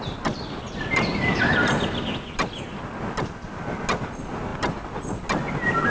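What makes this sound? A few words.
clicking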